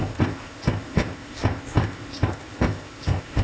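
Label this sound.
hand roller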